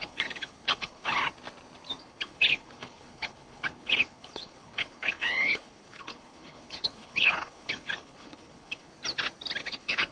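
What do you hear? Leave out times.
Bulbuls calling in short, quick chirping notes that sweep up and down, dozens of them in rapid, irregular runs.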